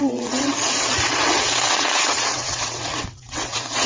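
A bag crinkling and rustling as skeins of yarn are taken out of it, loudest a little past halfway, after a brief murmur of voice at the start.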